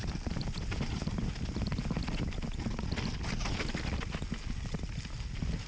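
Mountain bike descending a rough dirt trail at speed: steady wind rumble on the camera microphone, with constant rattling and clicking from the bike as it hammers over roots and bumps.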